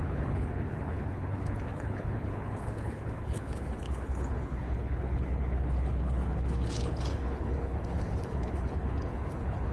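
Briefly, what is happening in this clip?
Norfolk Southern diesel locomotives running at a distance: a steady low rumble.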